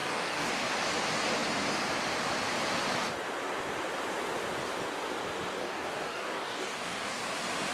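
Ocean surf breaking, a steady rushing roar with some wind in it. The sound shifts slightly about three seconds in and again near the end as the shot changes.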